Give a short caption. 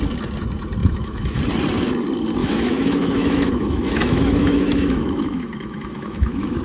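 RC scale crawler truck's electric motor and geared drivetrain whining, the pitch rising and falling again and again as the throttle is worked while it climbs wooden ramps and steps. A few sharp knocks of tyres and chassis on the wooden planks stand out.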